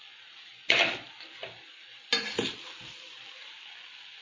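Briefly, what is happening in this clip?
Rice noodles sizzling softly in a pot on the stove while being tossed and stirred with a utensil.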